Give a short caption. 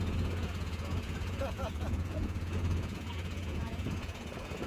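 A river boat's engine running steadily while under way, a constant low hum that does not change in pitch or level.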